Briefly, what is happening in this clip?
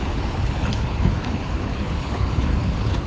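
Wind buffeting the microphone, a steady low rumble, with street traffic faint behind it.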